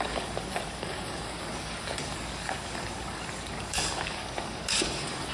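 Papdi sizzling and crackling as they deep-fry in hot oil in a steel kadhai. A couple of sharper metal clicks come about four and five seconds in, as a wire skimmer knocks against the pan while turning them.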